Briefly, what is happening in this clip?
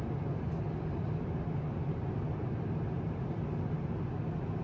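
Steady cabin noise inside an Airbus A350-900 in cruise: an unbroken low rumble with a rush of air above it.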